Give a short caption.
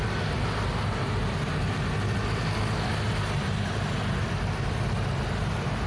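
Steady street traffic: motor scooters and cars passing with a continuous low engine drone and tyre noise.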